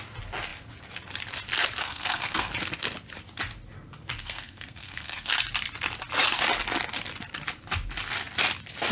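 Foil trading-card pack wrappers being torn open and crinkled by hand, in irregular bursts with pauses between.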